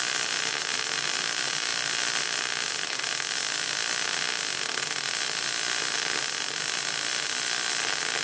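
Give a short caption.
MIG welding arc burning steadily as a lap weld is run on steel plate, an even, hissing crackle.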